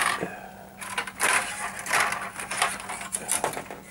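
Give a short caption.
PlayStation 5 plastic housing and parts being handled and set down on a work mat: irregular clicks, knocks and short plastic clatter and rustling, over a faint steady hum.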